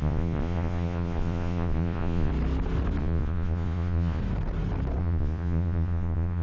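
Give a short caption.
Triumph Speed Twin 1200's parallel-twin engine running under way, its pitch rising and falling as the rider accelerates and eases off. Wind noise on the microphone throughout.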